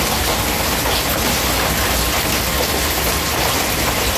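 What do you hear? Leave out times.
Steady rain falling during a thunderstorm, a constant hiss full of small drop ticks, with a low rumble swelling and fading underneath.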